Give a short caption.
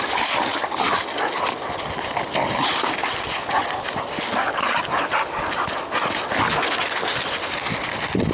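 Two dogs, a Labrador and a Doberman, play-wrestling in snow: irregular scuffling, quick crunching footfalls and short dog noises.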